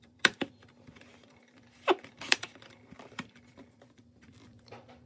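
Aluminium bottom cover of a MacBook Pro 13 being pressed down onto the chassis: several sharp clicks spread over a few seconds as it seats.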